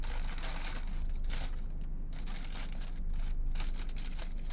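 Paper food wrapping crinkling and rustling in irregular bursts as it is unfolded and pushed aside by hand, over a steady low hum.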